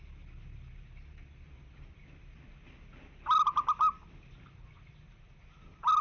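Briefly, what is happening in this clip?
Zebra dove (perkutut) cooing.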